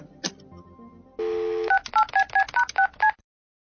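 Telephone: a click, then a brief steady dial tone, then about seven quick touch-tone keypad beeps as a number is dialled, each beep a pair of tones; the sound cuts off suddenly after the last one.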